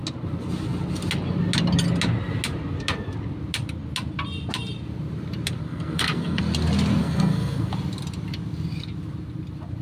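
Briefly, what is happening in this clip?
Irregular sharp metallic clicks and taps of hand tools working on a van's front suspension, over the steady hum of an engine running.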